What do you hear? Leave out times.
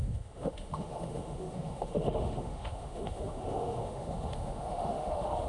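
Underwater sound of the open sea: a steady rumble of water against the camera, with scattered clicks from wild dolphins.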